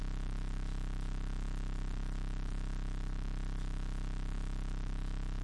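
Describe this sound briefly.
Car subwoofer in a wooden box playing a sustained deep bass tone at large cone excursion, heard as a loud, steady, buzzy drone with a slight pulse.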